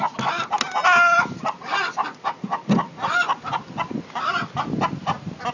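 Domestic chickens clucking: many short calls in quick succession, with a longer drawn-out call about half a second in.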